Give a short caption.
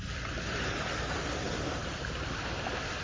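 Small waves washing in and out on a sandy shore, several surges rising and falling, with wind rumbling on the microphone.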